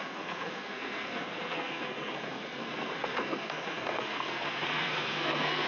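Four-wheel-drive minivan driving along a gravel track: a steady rush of engine and tyre noise, with a few sharp ticks about three to four seconds in.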